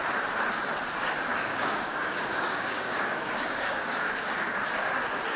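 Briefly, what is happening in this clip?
Group of schoolchildren applauding, a steady run of dense clapping.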